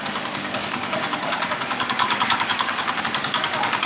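An engine idling, with a fast, even pulse of about eight to ten beats a second.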